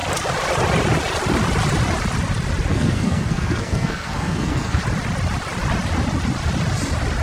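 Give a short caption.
Wind buffeting the microphone, with small sea waves washing over shoreline rocks. A brief, fast rattle opens the sound.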